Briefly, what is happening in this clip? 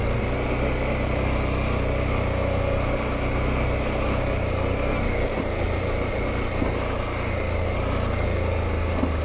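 Adventure motorcycle engine running steadily while being ridden at an easy pace over rough grass, its low drone rising and falling slightly with the throttle.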